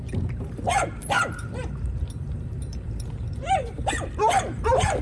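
A dog barking: two barks about a second in, then a quick run of five or so barks near the end.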